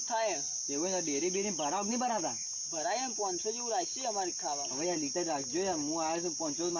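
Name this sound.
cricket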